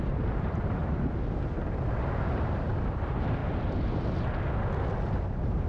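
Wind rushing over the microphone of a camera carried by a skier going downhill, a steady low rumble, with the hiss of skis running on groomed corduroy snow.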